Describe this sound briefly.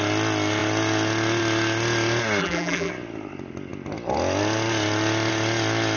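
Harbor Freight gas-powered posthole auger's engine running at full throttle while boring into the ground.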